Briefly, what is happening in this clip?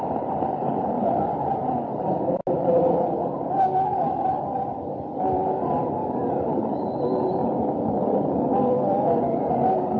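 Muffled, low-fidelity audience recording of a live concert in an arena: a loud, dense wash of band and crowd sound with wavering tones, dull as if the treble were cut off.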